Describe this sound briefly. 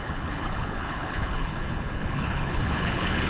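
A single-decker city bus overtaking close alongside a bicycle.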